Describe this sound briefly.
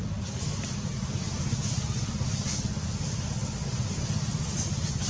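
Steady low rumble with a faint high hiss over it and a few light ticks.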